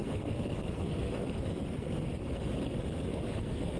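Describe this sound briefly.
Honda ST1300 motorcycle with its V4 engine cruising at steady highway speed: a constant low drone mixed with wind rushing over the microphone.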